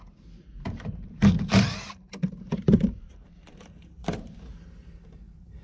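A few sharp knocks and clicks of metal parts and a hand tool being handled as a threaded fitting is unscrewed from an old heat pump cabinet, the loudest about one and a half and three seconds in, over a faint steady low hum.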